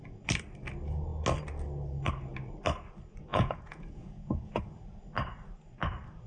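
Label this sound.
hatchet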